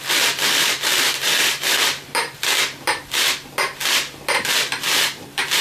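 The rim of an upside-down wine glass being twisted back and forth into a hard styrofoam block, cutting a round hole. It makes a rasping scrape about three times a second.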